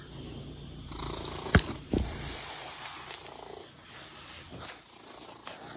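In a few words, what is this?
cat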